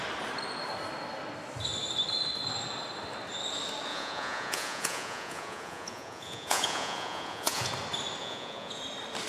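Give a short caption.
Badminton hall sound from nearby courts: many short, high-pitched squeaks of sports shoes on the wooden floor, with sharp racket strikes on shuttlecocks, echoing in a large hall.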